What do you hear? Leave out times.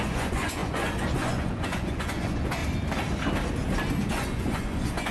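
Canadian National freight train of empty open-top hopper and gondola cars rolling past at close range. A steady, loud rolling noise of steel wheels on rail is laced with constant clickety-clack and knocks from the wheels and couplers.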